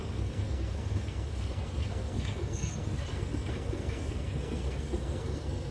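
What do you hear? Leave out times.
Diesel engine of a Scania S tractor unit idling, a steady low rumble.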